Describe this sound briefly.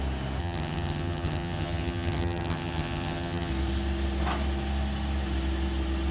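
Hitachi tracked excavator's engine running steadily.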